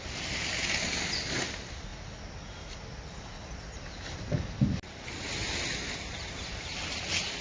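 Outdoor noise: a hiss that swells and fades twice, with two short low thumps close together about four and a half seconds in.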